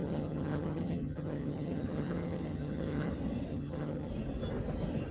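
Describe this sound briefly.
Empty intermodal double-stack well cars of a freight train rolling past close by: a steady rumble of steel wheels on rail, broken by frequent clacks and clanks from the empty cars.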